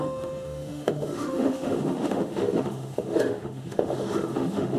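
Ginger-garlic paste sizzling and crackling in hot oil in a steel pot while a spoon stirs it, with a few sharp clicks of the spoon against the pot.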